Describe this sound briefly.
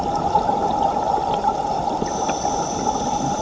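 Underwater ambience heard through a camera housing: a steady rushing hiss of water in a strong current.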